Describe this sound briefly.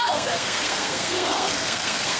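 Heavy downpour: a steady hiss of rain falling.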